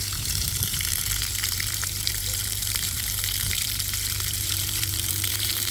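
Water running steadily from an open yard hydrant's spout and splashing onto wet dirt and a hand held beneath it, over a steady low rumble.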